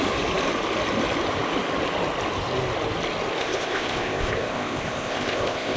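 Fast river water rushing and swirling against the rocks at the bank, a steady wash.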